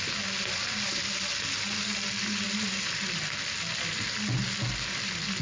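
Spinach stems frying in foaming butter in a frying pan: a steady sizzle with scattered small crackles, and a few soft low thuds near the end.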